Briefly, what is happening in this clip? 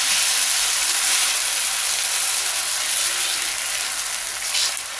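Runny wheat-flour and potato paratha batter sizzling as it is poured into hot oil in a non-stick frying pan and spread out with a ladle. The hiss starts suddenly and slowly dies down as the batter settles.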